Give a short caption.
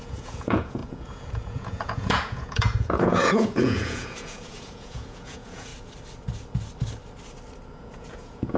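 Screwdriver and small metal parts being handled on a circuit board: scattered light clicks and clinks.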